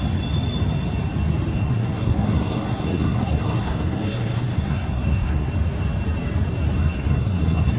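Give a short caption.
Steady outdoor ambience: a constant high-pitched insect drone over a low rumble.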